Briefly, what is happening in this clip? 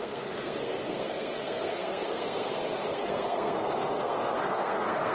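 Ocean surf: waves breaking and washing up the shore in a steady rush of foaming water.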